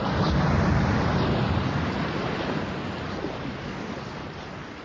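Rushing water, a steady noisy wash, fading out gradually.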